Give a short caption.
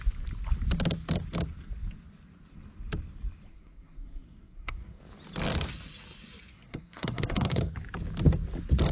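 Irregular knocks, clicks and short rustling bursts of fishing gear being handled aboard a plastic fishing kayak, coming in several clusters with quieter gaps between.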